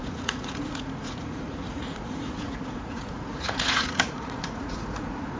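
A page of a spiral-bound paper sketchbook being turned by hand: a few light ticks of handled paper, then a brief papery rustle about three and a half seconds in that ends in a sharp click.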